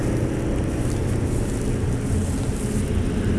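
Wind rumbling steadily across an action-camera microphone.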